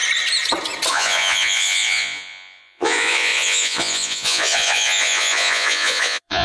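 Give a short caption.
Shrill, high-pitched squealing laughter from several people.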